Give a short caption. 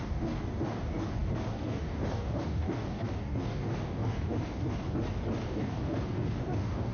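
A China Railways JS-class 2-8-2 steam locomotive working a train, its exhaust beats coming in a rapid, even rhythm over the rumble and clatter of the wagons' wheels on the track, heard close up from a wagon riding behind.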